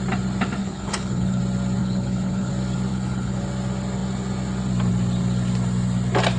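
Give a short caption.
Case backhoe loader's diesel engine running steadily, rising and falling with the hydraulic load as the arm digs and lifts sand into a dump truck. A few sharp knocks now and then.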